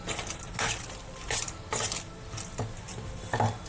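Soya chunks being stirred into a thick spice paste in a stainless steel bowl: several sharp, irregularly spaced knocks and clicks of the spoon against the bowl.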